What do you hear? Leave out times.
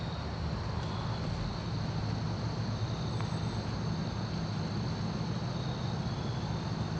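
Outdoor ambience.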